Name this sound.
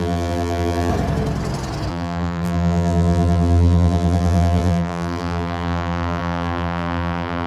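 truck engine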